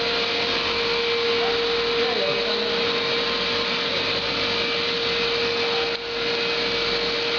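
Processing machinery running steadily: a constant whirring hiss with a steady hum under it. It dips briefly about six and a half seconds in.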